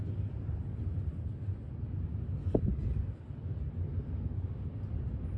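Double-stack container train rolling past, a steady low rumble of wheels on rail, with one sharp clank about halfway through.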